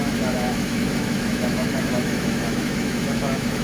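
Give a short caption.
A steady low machine hum, like an engine or compressor running at a constant idle, with faint voices in the background.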